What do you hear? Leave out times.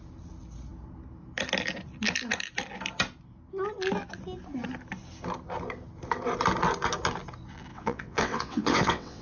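Small plastic toy packaging being handled and unwrapped.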